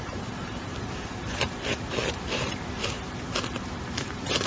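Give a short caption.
A beaver gnawing into a tree trunk with its incisors: an irregular run of scrapes and crunches on the wood, with a few sharper cracks.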